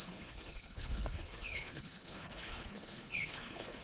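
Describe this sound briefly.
Night chorus of insects: a steady, high, rapidly pulsing cricket trill.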